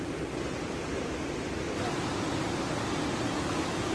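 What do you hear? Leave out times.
Steady rush of a waterfall cascading over rocks into a stream.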